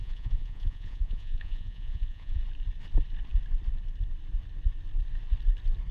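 Scott Scale 960 hardtail mountain bike rolling fast over a dirt pump track: a rough low rumble with irregular knocks from the tyres, frame and chain, and a sharp click about halfway through.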